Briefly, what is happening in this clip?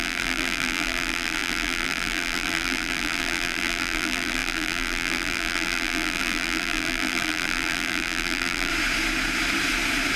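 The 200 hp Lycoming IO-360-A1A four-cylinder engine and propeller of a Van's RV-7 running steadily in flight, a constant drone with no change in power.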